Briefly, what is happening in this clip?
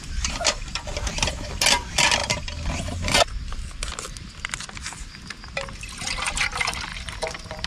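Utensils knocking and clinking against a metal mess tin, with liquid being poured and a spoon scraping around the tin as it stirs batter.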